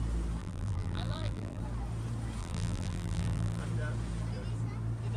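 Amphibious duck-tour vehicle's engine running steadily while afloat, a low drone under the splash and churn of its wake.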